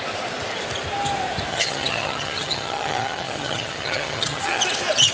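A basketball being dribbled on a hardwood court, with scattered knocks and squeaks over the steady noise of a large arena crowd.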